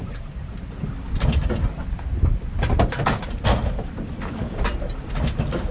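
Sailboat under way: a steady low rumble of wind and sea, with repeated creaks and clicks from the boat's fittings, several bunched about two and a half seconds in.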